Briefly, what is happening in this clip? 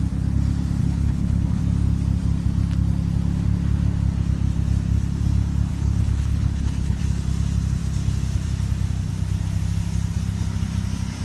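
A 1997 Honda Civic's four-cylinder engine idling steadily.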